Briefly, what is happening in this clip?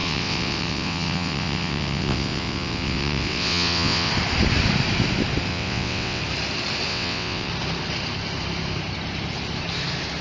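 Riverside ambience: a steady low hum of boat engines on the river under a wash of wind and small waves on the shingle.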